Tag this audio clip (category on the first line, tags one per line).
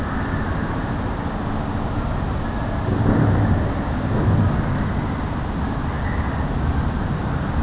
Soundscapes > Nature
soundscape
Dendrophone
data-to-sound
phenological-recording
raspberry-pi
artistic-intervention
field-recording
weather-data
natural-soundscape
sound-installation
alice-holt-forest
modified-soundscape
nature